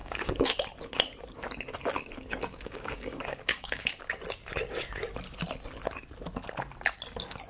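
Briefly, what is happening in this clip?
Close-miked eating of spicy tteokbokki and wide Chinese glass noodles in thick sauce: wet chewing and smacking clicks, with a few louder slurps as the noodles are sucked in.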